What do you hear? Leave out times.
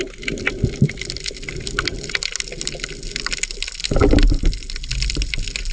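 Underwater ambience picked up by a camera housing just below the surface: a steady hiss with dense crackling, and a handful of louder swishes of water moving past the housing.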